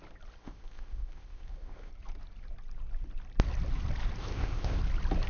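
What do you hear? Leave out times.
Wind rumbling on the microphone and choppy water slapping around a small fishing boat.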